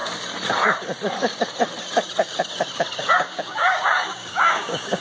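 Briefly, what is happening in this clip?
Small dogs barking and yipping in short repeated bursts.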